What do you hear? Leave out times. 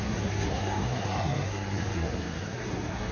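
Caterpillar 993K wheel loader's big diesel engine running under load.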